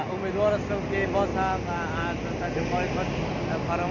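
Men talking over the steady low sound of a bus engine running.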